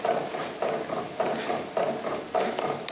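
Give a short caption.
Homemade two-cylinder, slow-running Stirling engine running steadily, its crank and wire linkages giving a fast, even, rhythmic clicking.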